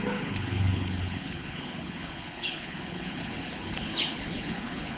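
A small bird chirping twice, short high chirps about a second and a half apart, over a steady low background rumble that swells into a low hum about a second in.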